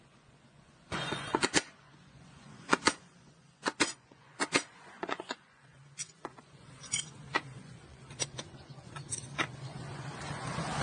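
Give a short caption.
Sharp, scattered metallic clicks and clinks as small cut steel plate pieces are center-punched and handled.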